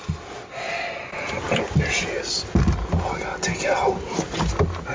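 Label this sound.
rifle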